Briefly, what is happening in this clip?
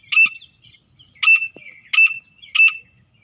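Grey francolins calling.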